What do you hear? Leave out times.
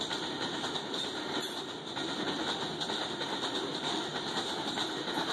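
Pakistan Railways GEU-40 diesel-electric locomotive running up.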